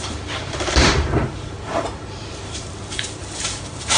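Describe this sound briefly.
Kitchen handling sounds while pastry dough is fetched: a few scattered knocks and clunks.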